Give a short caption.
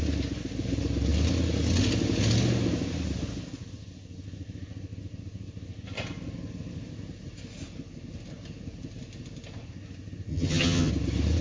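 1996 GMC Sierra pickup's engine running as the truck crawls over a rough dirt trail.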